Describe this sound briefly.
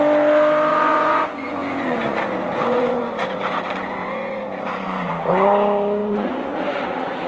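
Historic rally cars at full throttle on a tarmac stage, one after another, engines revving hard up through the gears. Each climb in pitch ends in a sharp drop at an upshift, several times over.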